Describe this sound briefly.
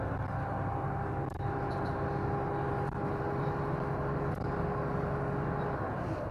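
Diesel engine and drivetrain of an East Lancs Omnidekka double-decker bus pulling away.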